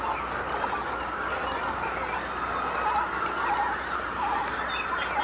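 Double-crested cormorant nesting colony: a continuous din of many birds calling from the nest trees, with short repeated calls standing out every second or so.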